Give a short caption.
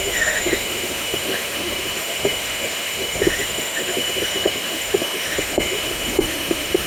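Heat gun blowing hot air onto a woofer's outer edge to soften the adhesive: a steady airy hiss with a thin high whine, with scattered light clicks.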